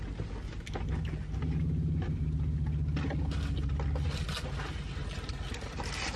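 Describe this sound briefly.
Steady low hum of a car.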